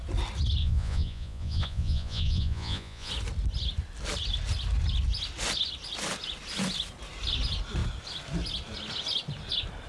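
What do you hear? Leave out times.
Small birds chirping over and over in the background. Dry cattail strands rustle and crackle as they are worked by hand into a woven cattail bed.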